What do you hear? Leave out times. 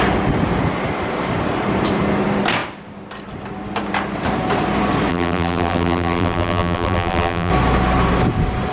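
Meitetsu 6000 series electric train: the steady hum and rumble of the car's equipment.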